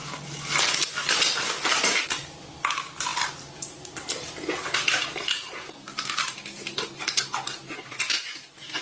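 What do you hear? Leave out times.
Close-miked eating sounds: a chocolate chip cookie bitten and chewed with many crunchy crackles.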